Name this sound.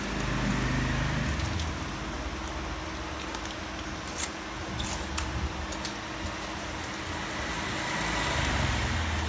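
traffic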